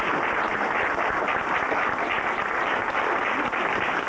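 An audience of children and adults applauding, many hands clapping in a steady, dense patter.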